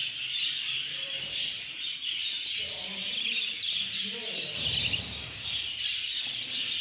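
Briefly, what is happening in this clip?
Many budgerigars chirping and chattering without pause, a dense high twittering.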